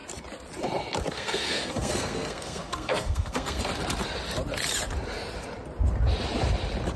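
Handling noise as a tape measure and pencil scrape and rustle against breathable roofing underlay, in short irregular scratches, with a few low thumps about three-quarters of the way through.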